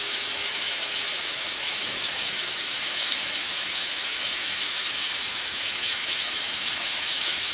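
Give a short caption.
Steady hiss of water spraying from garden watering, swelling slightly now and then.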